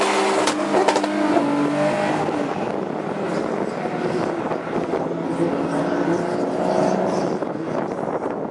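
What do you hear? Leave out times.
Two cars launching in a drag race, one of them a turbocharged Volkswagen Golf Mk1 (R38 Turbo): the engines rev hard and climb in pitch, dropping and climbing again through several gear changes as they run down the strip.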